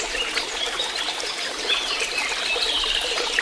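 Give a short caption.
Water trickling steadily, with small birds chirping busily over it.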